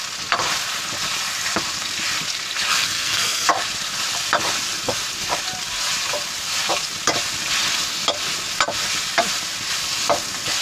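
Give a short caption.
Chicken pieces frying in oil in a black iron wok, with a steady sizzle. A metal ladle stirring against the pan makes frequent sharp clinks and scrapes over the sizzle.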